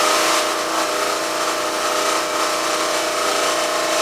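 Steady hum of a small motor, a drone with a few held tones that does not change.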